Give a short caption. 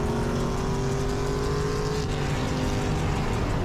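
Chevrolet C6 Corvette V8 at full throttle, heard from inside the cabin, pulling hard from a 40 mph roll.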